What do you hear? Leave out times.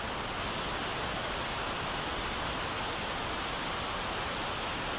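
Analog television static: the steady hiss of a TV tuned to a channel with no signal, even and unbroken.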